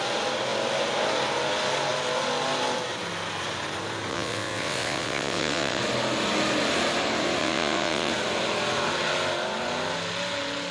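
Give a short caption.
A field of crate-engine dirt-track modified race cars racing, several engines at once rising and falling in pitch as they accelerate and lift through the turns. The sound swells as the pack comes around past the listener and eases as it moves away down the track.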